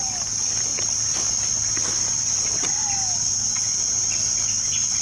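A steady, high-pitched insect drone from cicadas or crickets fills the background. Twice, about three seconds apart, a short call slides down in pitch, with scattered faint ticks between.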